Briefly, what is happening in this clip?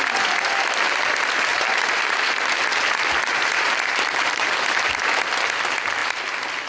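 Audience applauding, many hands clapping at once.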